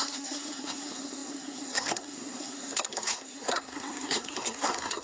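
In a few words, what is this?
mouse wheel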